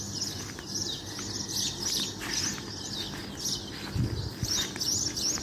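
Small birds chirping, a steady run of short high chirps, over a low background hum. A low thump about four seconds in.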